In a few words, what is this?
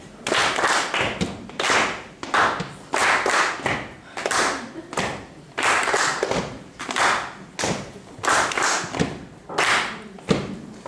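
clapping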